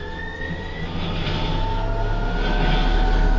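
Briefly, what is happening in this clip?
Fisher & Paykel clothes dryer spinning up after starting.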